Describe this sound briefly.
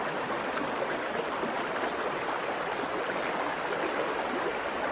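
Steady rushing of a shallow river's current.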